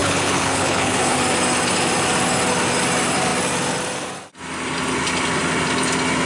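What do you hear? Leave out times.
New Holland tractor diesel engine running, heard through several clips cut one after another.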